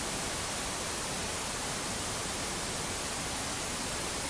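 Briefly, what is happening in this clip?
TV static: a steady, even hiss of noise with no breaks or changes, brightest in the high end.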